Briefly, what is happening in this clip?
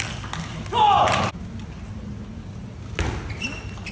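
Table tennis ball knocked back and forth in a rally, each hit a short ringing ping off bat or table.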